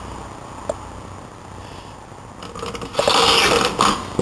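Paper slicer's blade cutting through a piece of cardboard: quiet at first, then a rough scraping cut starting about two and a half seconds in, with a sharp click partway through.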